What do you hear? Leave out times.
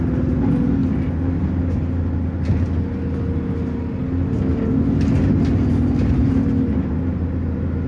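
Go-Ahead London Metrobus bus E213 heard from inside the passenger cabin while driving: a steady engine hum whose pitch shifts slightly as the bus speeds up and slows.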